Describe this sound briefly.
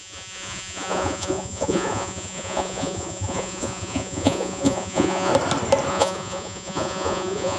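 Background chatter of people talking at a distance, with a few sharp knocks and clicks, over a thin steady high whine.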